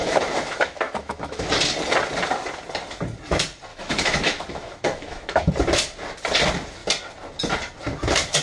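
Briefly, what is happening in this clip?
Old plaster-and-lath ceiling being torn down.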